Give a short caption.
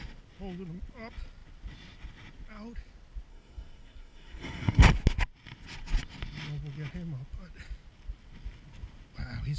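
Handling noise: scattered knocks and bumps.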